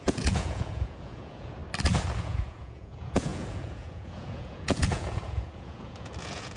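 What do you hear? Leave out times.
Aerial firework shells launching and bursting in a continuous display.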